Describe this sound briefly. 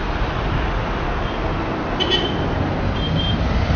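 Street traffic on a town main road: motorcycles and three-wheel auto-rickshaws passing over a steady engine rumble.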